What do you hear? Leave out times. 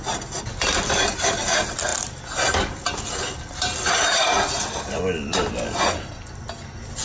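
Ham and bread frying in a stainless steel skillet: a utensil scraping and knocking against the pan in irregular strokes.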